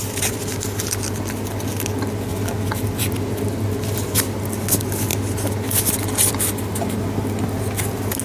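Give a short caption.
Foil-lined paper gum wrapper crinkling and crackling in the fingers as it is handled and creased into folds.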